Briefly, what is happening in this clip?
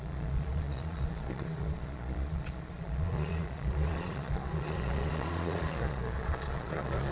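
Engine of a three-wheeled stretch limousine running with a steady low rumble as the vehicle moves slowly forward.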